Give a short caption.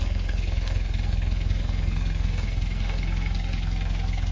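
Mercedes-Benz 240D's 2.4-litre four-cylinder diesel idling steadily after a cold start at about 0 °C, with a rapid, even diesel knock.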